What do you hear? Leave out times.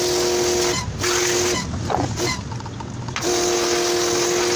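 Electric pressure washer spraying water, a steady motor and pump whine over the hiss of the jet. It stops and restarts in short breaks again and again.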